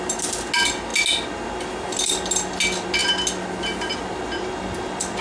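Steel chain links clinking against each other and a kettlebell handle as the chain is worked through the handle. A run of sharp, ringing clinks lasts about three seconds, the loudest a little past one and a half seconds in.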